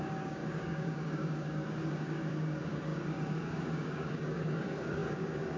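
Steady low mechanical hum with a faint, steady higher tone above it.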